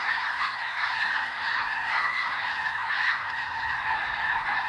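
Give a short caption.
A huge flock of snow geese calling all at once: a dense, continuous chorus of overlapping high honks.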